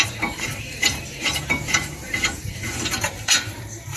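A hand ratchet clicking in irregular strokes as it backs out a front brake caliper bracket bolt, with one sharper click about three and a half seconds in.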